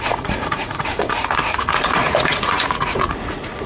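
Cloth wiping cleaner across a glass lightboard, making faint, irregular short squeaks and rubbing strokes, loudest around the middle.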